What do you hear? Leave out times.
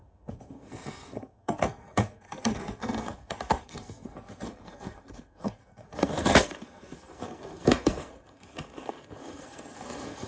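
Close handling sounds: crinkling and rustling with scattered taps and knocks, a few sharper knocks standing out among them.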